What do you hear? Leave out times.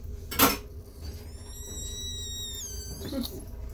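Newborn American Bully puppies squealing faintly.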